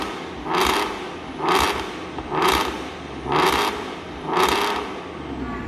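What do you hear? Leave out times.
Porsche 958 Cayenne's 3.6-litre V6 idling.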